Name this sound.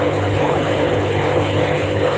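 washing machine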